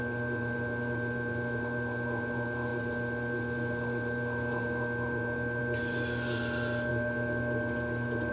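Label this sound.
pottery wheel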